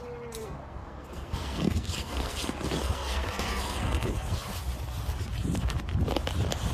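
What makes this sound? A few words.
handling noise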